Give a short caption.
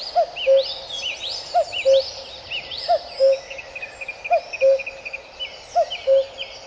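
A cuckoo calling its two-note cuck-oo.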